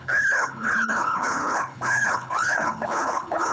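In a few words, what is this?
puppy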